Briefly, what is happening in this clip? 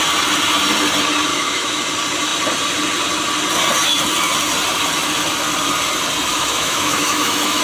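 Large vertical sawmill bandsaw running steadily as a sonokeling (Indian rosewood) log is pushed through it by hand.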